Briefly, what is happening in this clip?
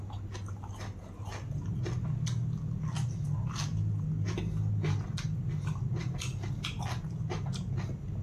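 A person chewing a mouthful of spicy long-bean salad close to the microphone: an irregular run of crisp crunches and wet mouth clicks, over a low steady hum through much of the first two-thirds.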